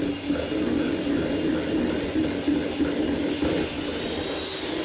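Electric hand mixer running steadily, its wire beaters whisking egg, sugar, butter and vanilla batter in a stainless steel bowl, with an even motor whir.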